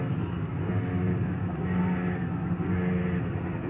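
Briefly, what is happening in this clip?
Steady low rumble of distant street and city noise heard from high above, with no shots or bangs.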